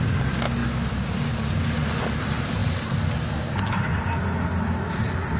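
Steady high-pitched insect chorus over a low steady rumble of wind, with two faint crackles near the start.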